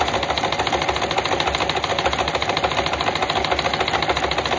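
An old electric sewing machine running steadily, zigzag-stitching around a laminated paper journal cover, its needle going in a fast, even rhythm without a pause.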